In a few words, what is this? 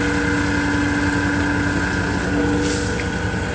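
engine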